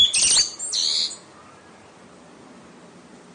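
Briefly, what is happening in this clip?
Eurasian blackbird singing.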